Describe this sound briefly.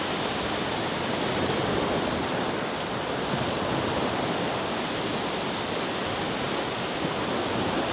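Small Baltic Sea waves breaking and washing onto a sandy, boulder-strewn shore: a steady surf wash with slight swells in loudness as waves come in.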